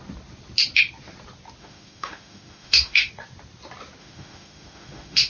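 Dog-training clicker pressed three times, each a sharp double click, marking the dog's correct position.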